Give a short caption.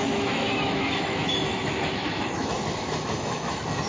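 Indian Railways express of ICF coaches behind a WAP-7 electric locomotive passing close at speed, the wheels clattering over the rail joints: the railfans' "cracking tracksound" of ICF stock.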